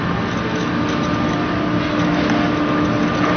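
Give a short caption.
Steady mechanical hum holding one constant low tone, with scattered faint high ticking over it.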